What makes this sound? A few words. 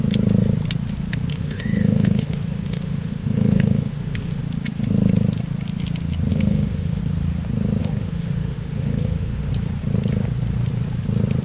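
cat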